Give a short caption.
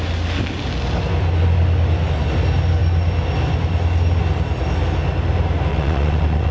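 Diesel-electric freight locomotives, a pair of EMD GP39-2s, working a train with a deep, steady engine rumble.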